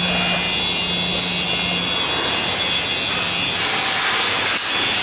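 A steady mechanical hum with several high, steady whining tones over it, with a short louder noisy sound about four seconds in.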